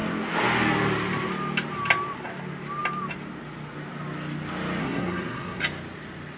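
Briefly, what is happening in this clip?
A person whistling a wandering tune in short notes, mixed with sharp metallic clicks and taps from handling a motorcycle monoshock spring in a plate-and-rod spring compressor.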